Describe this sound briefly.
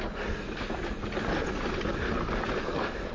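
Mountain bike rolling fast over a dirt trail.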